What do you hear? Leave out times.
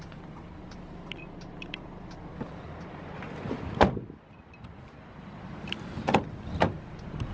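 Doors of a 2013 Kia K5 sedan being handled.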